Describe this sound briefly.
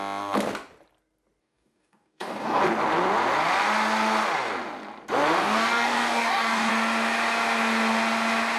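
Semak VitaCrush Mini power blender motor starting at low speed and ramping up to a steady high whine, cutting out briefly before it climbs again. The jug is packed with large raw pumpkin chunks that are getting stuck above the blades rather than blending.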